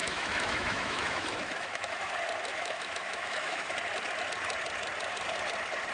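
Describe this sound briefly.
5-inch gauge live-steam model of Leek and Manifold Valley Light Railway engine No. 2 running along a raised track: a steady rushing noise of steam and wheels on the rails, with fine clicking.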